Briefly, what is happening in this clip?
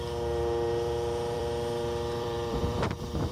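Ship's engine running with a steady low drone.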